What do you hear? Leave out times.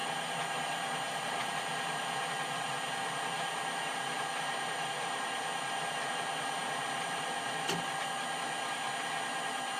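Metal lathe running steadily while taking a light turning pass, its motor and gearing giving a steady whine made of several fixed tones.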